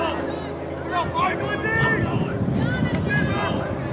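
Wind buffeting the microphone, a low rumble that comes in about a second in, under the voices of people talking nearby.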